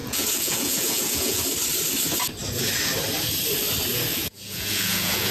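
Fast, repeated scraping, a hard tool rubbing across a surface, with a short sudden break about four seconds in.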